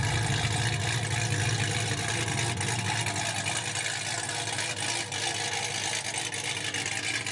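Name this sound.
car exhaust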